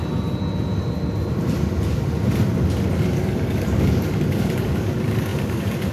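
Interior of a BKM 43300D trolleybus under way: a steady low rumble of tyres and running gear, with light rattles. A faint high whine fades out about one and a half seconds in.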